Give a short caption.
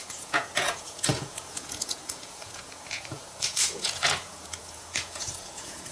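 Plastic K'nex rods and connectors clicking as they are snapped together by hand.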